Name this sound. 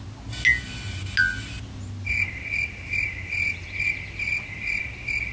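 cricket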